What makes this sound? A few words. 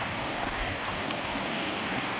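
stream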